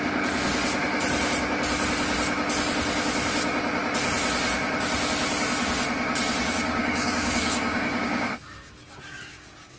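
An air compressor runs with a steady hum while a paint spray gun's air hisses, breaking off and coming back again and again; both stop suddenly near the end, leaving only faint sound.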